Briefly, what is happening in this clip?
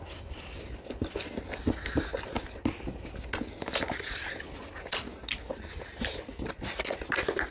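Someone eating ice cream close to the microphone.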